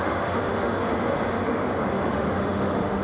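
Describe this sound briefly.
Freight train headed by a DD51 diesel-hydraulic locomotive arriving and rolling past.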